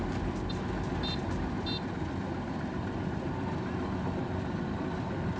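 Diesel engines of a Kubota DC-93 combine harvester and a two-wheel tractor running steadily and loudly, with a few brief high chirps about a half to one and a half seconds in.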